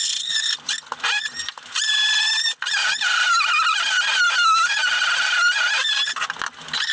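Ryobi 18V cordless power tool cutting and grinding away a boat's fibreglass inner hull liner: a loud, high whine whose pitch wavers up and down with the load, dropping out briefly a few times.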